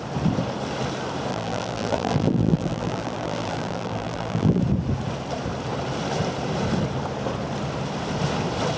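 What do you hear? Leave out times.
Wind buffeting the microphone over open water, with a steady wash of water noise and a low steady hum underneath.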